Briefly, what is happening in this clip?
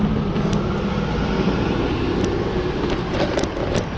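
City street traffic noise: a steady rumble of passing cars, with scattered sharp clicks.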